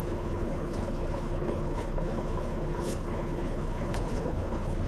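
City bus engine running at low speed, heard from inside the passenger cabin as the bus slows to a stop, with a steady hum. A steady whine stops about four seconds in, and there are a few faint rattles.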